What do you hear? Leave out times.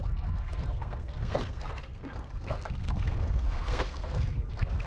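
Kayak paddle strokes: repeated splashes and dripping water as the blades dip and lift, with a low gusting rumble of wind on the microphone.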